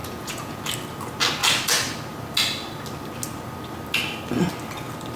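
Cooked shrimp being peeled by hand: a few short crackles and clicks of shell and fingernails, bunched in the middle with one more near the end.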